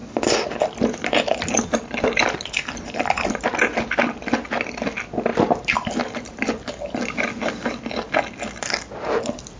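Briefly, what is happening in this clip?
Close-miked mouth sounds of eating spicy tteokbokki: chewing soft, chewy rice cakes, glass noodles and cheese in sauce, with many wet smacks and clicks.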